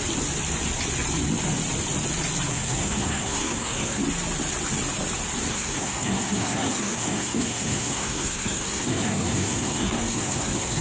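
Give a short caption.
Steady rush of running water in a shallow fish tank, with splashing as a hand net is swept through the water among the fish.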